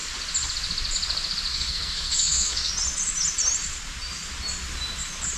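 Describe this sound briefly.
Outdoor bird and insect ambience.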